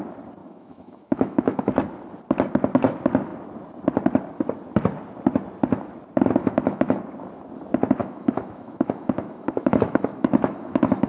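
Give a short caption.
Fireworks going off in rapid clusters of sharp bangs and crackles.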